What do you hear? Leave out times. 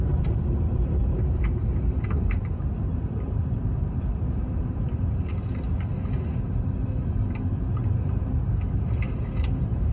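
Loaded coal train's hopper cars rolling past a grade crossing: a steady low rumble with scattered metallic clicks and rattles, muffled from inside a car.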